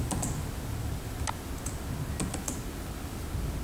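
Computer keyboard being typed on: scattered single keystrokes at an uneven pace, about eight in all.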